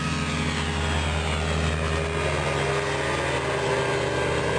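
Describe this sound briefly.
Motorized hang glider (ultralight trike) engine and pusher propeller running steadily.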